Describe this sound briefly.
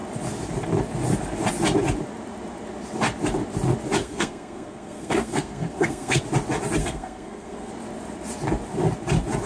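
Boston Terrier puppy digging at a blanket and couch cushion: bouts of rapid paw scratching and rustling fabric that start and stop irregularly.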